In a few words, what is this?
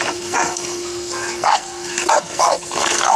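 dog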